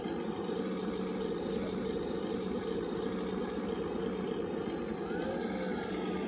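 Radio-controlled long-reach CAT hydraulic excavator with its hydraulic pump running steadily as the boom and arm swing and dig. Its pitch briefly rises and falls about two-thirds of the way through as the load changes.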